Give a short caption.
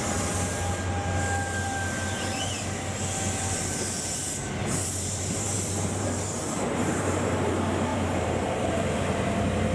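Class 43 High Speed Train power cars running at speed, their diesel engines giving a steady low drone over wheel-on-rail noise.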